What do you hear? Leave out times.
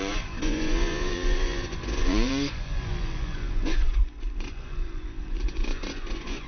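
Two-stroke motorcycle engine revving hard, its pitch climbing and dropping back again and again as the throttle is worked.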